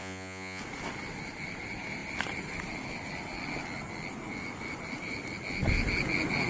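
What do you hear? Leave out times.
Night chorus of frogs and insects calling steadily, a pulsing high trill that never stops.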